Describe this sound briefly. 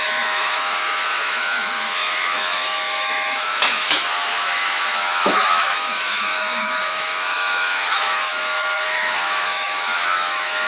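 Electric hair clippers running with a steady buzz while cutting hair.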